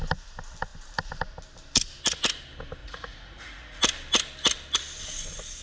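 Airsoft guns firing single shots: a string of sharp snaps, several in quick groups of two or three.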